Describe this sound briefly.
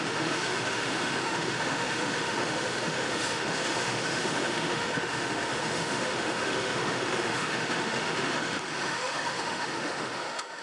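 Small wood lathe running steadily while 150-grit sandpaper is held against the spinning wooden knob.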